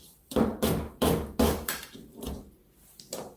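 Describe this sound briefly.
Kitchen knife slicing an onion on a plastic cutting board: about seven sharp knife strokes against the board at an uneven pace.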